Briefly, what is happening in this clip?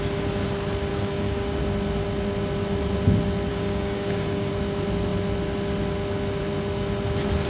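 Steady electrical mains hum.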